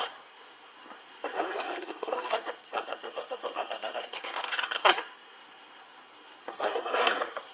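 A tool scraping along a thin black plastic wastebasket lid, scoring a line around a fan's rim. It comes as a short scrape at the start, a run of quick squeaky scraping strokes from about one and a half seconds in to about five seconds, and one more brief pass near the end.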